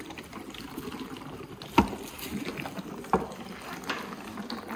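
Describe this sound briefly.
Baby African elephant calf sucking and gulping milk formula from a large feeding bottle: a steady wet slurping with a rhythmic pulse.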